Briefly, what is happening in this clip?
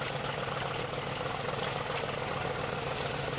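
Class 50 diesel-electric locomotive with an English Electric 16-cylinder engine approaching under power, working hard and growing steadily louder as it nears.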